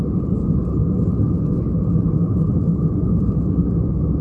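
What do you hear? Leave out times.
Steady cabin noise inside an Airbus A320-214 in flight: the constant low drone of the CFM56-5B engines and airflow, with a fainter steady hum higher up.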